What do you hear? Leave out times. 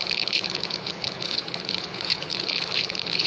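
Thin plastic packaging pouch crinkling as it is handled.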